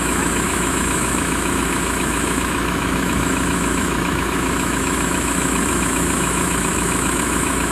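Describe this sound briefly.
AŽD ZV-01 electric level-crossing bell ringing continuously and steadily, sounding the warning that a train is approaching and the crossing is closed.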